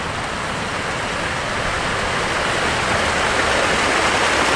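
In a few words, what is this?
stream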